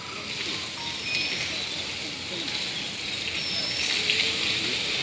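Water jetting from a garden hose and splashing onto an elephant's back, a steady hiss, with a few short high chirps over it.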